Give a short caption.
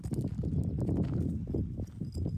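Wind buffeting a phone microphone outdoors, an uneven low rumble, with scattered thumps of footsteps through grass.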